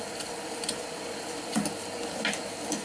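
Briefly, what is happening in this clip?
Kitchen knife knocking on a cutting board while carving a raw carrot: a few sharp knocks.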